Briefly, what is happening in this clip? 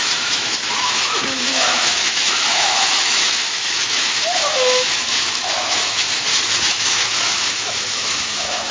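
Dry fallen leaves rustling and crackling continuously as beagle puppies scramble through a deep pile of them, with short squeaky puppy whines and yelps, rising and falling in pitch, scattered through.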